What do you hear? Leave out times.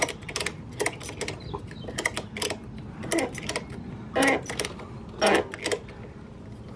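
Ratchet strap being worked by hand, its ratchet giving a run of sharp metallic clicks and clacks at irregular intervals as the strap's tension is adjusted.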